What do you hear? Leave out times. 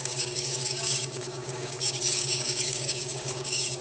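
Small motors in a string-driven PVC-pipe robotic hand whirring as the fingers move, with gritty high chattering throughout.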